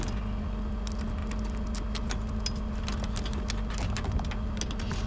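Irregular small clicks and crackles of tape being cut and pulled off a coil of fiber optic cable, with the cable being handled. Under it runs the bucket truck's engine, a steady low hum.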